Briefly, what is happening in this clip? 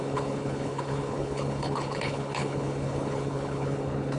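A steady mechanical hum, like a room fan, under intermittent clicks and knocks of plastic dollhouse wall panels being handled and snapped together.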